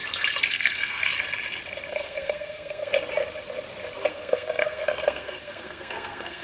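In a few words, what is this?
pouring liquid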